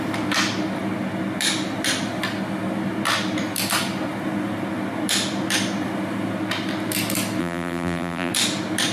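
Torque wrench clicking and ratcheting as the connecting-rod cap nuts of a 1936 Ford flathead V8 are torqued down: sharp, irregular metallic clicks over a steady low hum.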